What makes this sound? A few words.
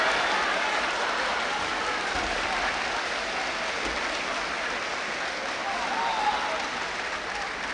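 applause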